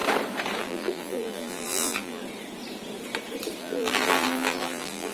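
Domestic pigeons cooing with low, soft calls, with a few short rustles of a plastic tarp being tugged: near the start, about one and a half seconds in, and about three and a half seconds in.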